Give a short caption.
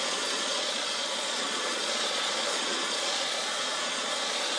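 Husqvarna Aspire 18-volt cordless leaf blower running steadily at full blow, its fan giving a loud, even rushing whine with a steady high note, blowing dry leaves.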